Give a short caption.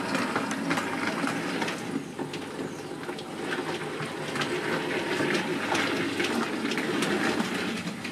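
Model steam locomotive with a rake of goods vans running along the layout track.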